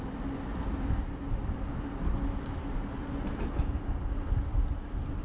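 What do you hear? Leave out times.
Road traffic noise heard while riding along a road: cars passing, over a steady low rumble.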